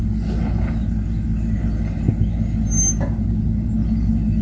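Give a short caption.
Pickup truck's engine running low and steady as the truck creeps slowly over the crest of a steep dirt drop.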